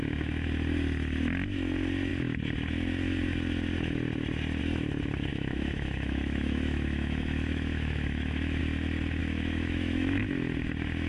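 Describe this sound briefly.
Yamaha Raptor 700 ATV's single-cylinder four-stroke engine running through an Alba Racing aftermarket exhaust and race ECU tune, its pitch rising and falling as the throttle is worked on the trail. A few short knocks and clatter come through now and then.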